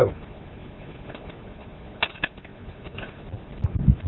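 Mostly quiet, with two light clicks about a quarter second apart a little past halfway and a few fainter ticks around them.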